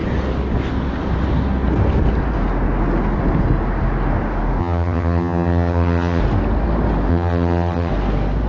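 Ocean surf rushing and splashing around a kayak as it rides a breaking wave in to the beach, a steady roar of whitewater. Wind buffets the microphone with a low rumble throughout.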